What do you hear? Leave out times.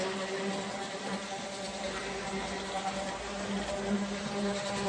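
Standard gauge Waterman Burlington Zephyr toy train running on tinplate track.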